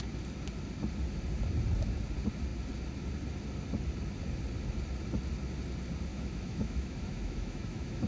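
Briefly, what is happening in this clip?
Inside a car driving on a rain-wet road.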